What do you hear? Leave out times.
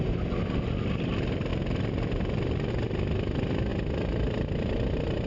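A racing go-kart's engine running at speed, heard on board the kart, its pitch slowly rising and falling as it accelerates and backs off through the corners, over a constant rush of noise.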